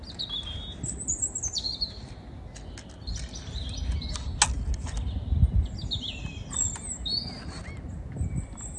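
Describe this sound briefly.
Small birds singing, with many short chirping and warbling phrases, over a low rumble of wind noise. A few sharp clicks stand out among them.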